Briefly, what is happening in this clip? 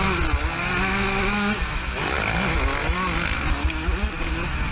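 Motocross bike engine revving hard, pitch climbing and falling with throttle and gear changes, heard from a camera on the rider, with knocks from the rough track.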